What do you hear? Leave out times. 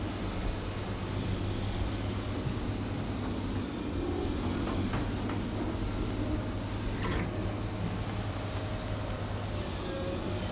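Diesel engine of a tracked excavator running steadily at working throttle.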